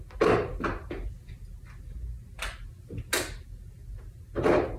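Dog clipper blades clicking and clacking as they are sorted through and swapped on the clipper: a handful of separate sharp clicks, with louder ones about half a second in and near the end.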